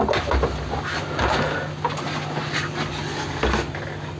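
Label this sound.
plastic lid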